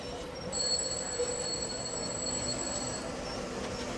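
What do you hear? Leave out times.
A tram running along street track: a steady rolling rumble with a held hum running through it.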